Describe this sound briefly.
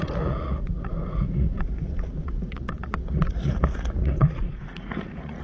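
Footsteps of rubber boots over wet stones and shingle.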